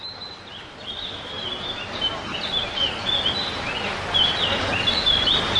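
Outdoor ambience of birds chirping over a background hiss, fading in gradually from silence: many short, high chirps repeated throughout.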